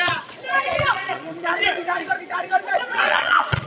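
Players and onlookers shouting and chattering over a volleyball rally, with a few short thuds of the ball being struck, the clearest near the end.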